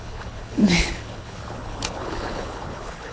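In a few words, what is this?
water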